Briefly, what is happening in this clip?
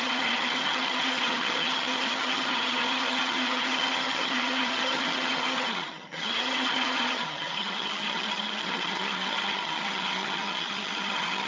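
Countertop blender with a glass jar running, mixing a thick milkshake of banana, milk and vanilla ice cream.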